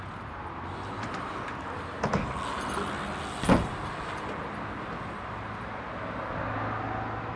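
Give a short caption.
BMX bike rolling through a skatepark: a steady rush of tyres on the ramps with some rattle, and a few sharp knocks.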